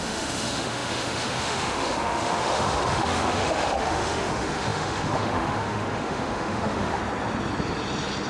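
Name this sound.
train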